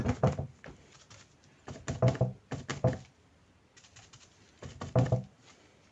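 A sponge dabbing acrylic paint onto a painted paper surface: quick runs of soft taps, in about four short bursts with pauses between.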